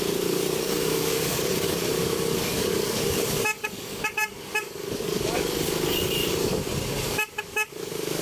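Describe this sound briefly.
Riding a motorcycle through city traffic: steady engine and road noise, with short car and scooter horn honks a few times.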